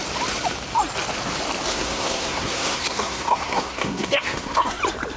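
Dogs splashing through shallow river water, with short high whines and yips from the dogs throughout, coming thicker in the second half.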